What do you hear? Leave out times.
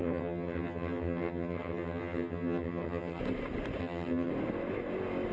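BMW-engined Baja off-road racer's engine running hard at speed.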